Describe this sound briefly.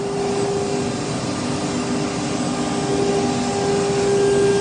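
CNC wood router spindle running at about 24,000 rpm with a steady whine, over the rushing hiss of the dust-extraction suction.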